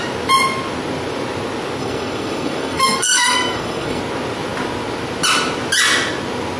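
A squeaky dog toy squeaking five times in short bursts: once early, then a quick pair about two and a half seconds in, and another pair about five and a half seconds in.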